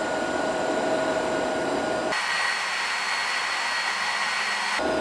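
Lift-TIG welding arc at about 80 A burning steadily: a quiet, even hiss. Its tone changes abruptly about two seconds in and changes back near the end.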